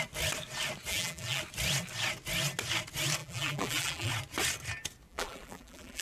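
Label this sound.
hand saw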